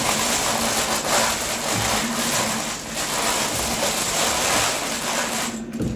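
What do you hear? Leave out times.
Aluminium foil crinkling and rustling as it is wrapped and pressed tightly around a roll, with a few short breaks.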